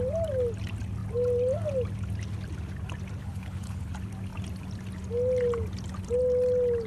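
Water trickling and lapping along a moving canoe, over a steady low rumble. Short squeaky tones at a middle pitch, some bending up and back down, come irregularly several times and are the loudest sound.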